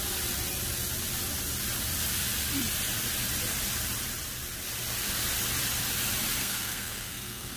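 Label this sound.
frying chicken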